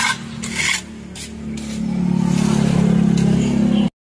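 A steel trowel scraping across wet cement in a wooden form, a few strokes about twice a second that fade out after the first two seconds. Under it a low engine-like hum grows louder in the second half.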